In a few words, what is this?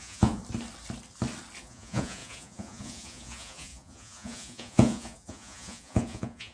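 running water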